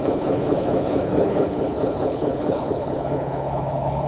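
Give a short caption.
Engine sound of a radio-controlled model truck or construction machine, most likely a diesel engine sound module playing through the model's speaker. It runs at a steady idle with a fast, even chug.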